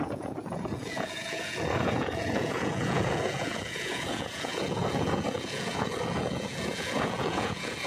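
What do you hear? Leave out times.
Wind buffeting the microphone on a moving motorcycle, over the motorcycle's running engine, as an uneven rumble that surges and dips.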